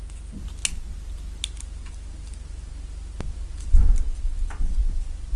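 Black plastic model kit parts being pressed and snapped together by hand: a few sharp, separate plastic clicks, then louder handling knocks and rubbing from about three and a half seconds in.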